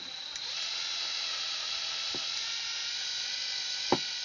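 Cordless drill running steadily with a high whine as it drills out a rivet holding a diecast model truck's plastic chassis together, with a few clicks, the sharpest about four seconds in.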